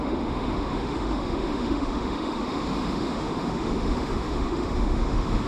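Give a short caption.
Wind buffeting the microphone over a steady rush of water noise.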